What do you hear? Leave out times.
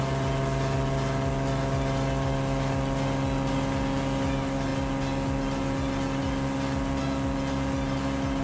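Cessna 185 floatplane's six-cylinder engine and propeller running at takeoff power, a loud, steady drone with a strong low hum, during the takeoff run on the water.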